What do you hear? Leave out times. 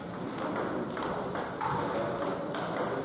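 Table tennis balls clicking against tables and paddles.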